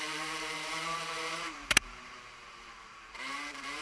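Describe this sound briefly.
2015 Kawasaki KX450F's single-cylinder four-stroke engine on a woods motocross track, blipped through repeated bursts of throttle that rise and fall in pitch, dropping back to a lower off-throttle sound between them.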